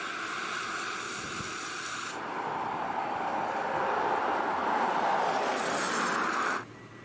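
Traffic on a wet street: vehicles going by close, their tyre and engine noise a steady hiss. The hiss changes abruptly about two seconds in and cuts off suddenly near the end, leaving quieter street background.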